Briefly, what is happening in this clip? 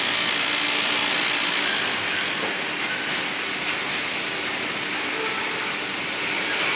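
Texpa automatic flat-sheet machine running, its industrial sewing heads stitching the top and bottom hems as the sheet fabric feeds through: a loud, steady mechanical running noise with a faint hum.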